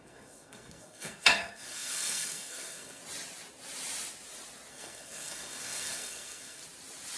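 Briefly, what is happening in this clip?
Dry straw rustling and crunching in repeated swells as it is pulled loose from a round bale.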